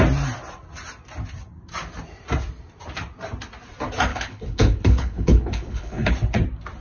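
Irregular clicks, knocks and low thuds of plastic shed panels being pressed and tapped so the wall slots into the roof's groove.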